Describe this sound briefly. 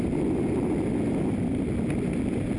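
Steady roar of freefall wind buffeting a body-mounted camera's microphone during a skydive.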